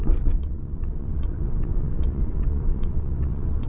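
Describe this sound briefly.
Car driving at expressway speed: a steady low rumble of road and tyre noise.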